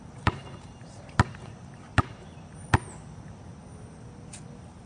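Basketball bounced on asphalt, four sharp single bounces under a second apart, then a fainter tap about four and a half seconds in.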